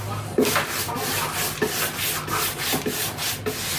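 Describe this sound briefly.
Bristle wax brush scrubbing antiquing wax into wood veneer: irregular rubbing strokes with small taps of the brush on the wood and the tin.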